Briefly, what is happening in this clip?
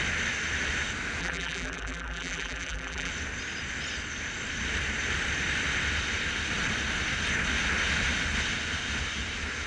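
Motorcycle riding at a steady cruising speed: engine drone mixed with wind and road noise on a camera mounted on the bike.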